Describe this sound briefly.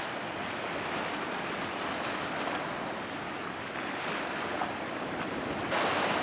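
Rushing, splashing water from a fast Aso-class patrol vessel's bow wave and wake, swelling and easing several times, with wind on the microphone.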